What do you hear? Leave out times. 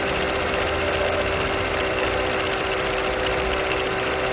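Cine film projector starting up: a click.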